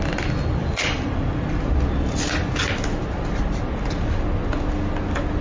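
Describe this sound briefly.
Small sharp clicks and light plastic handling as a memory card is unpacked and readied for the camera.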